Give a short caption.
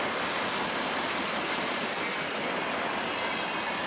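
Freight train wagons, tank cars and covered hoppers, rolling past on steel wheels that clatter over the rail joints. The noise holds steady.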